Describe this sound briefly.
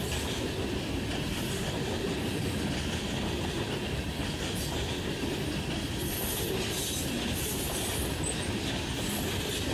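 Freight train's tank cars rolling past: a steady rumble of steel wheels on rail with clickety-clack over the rail joints and brief high wheel squeals here and there.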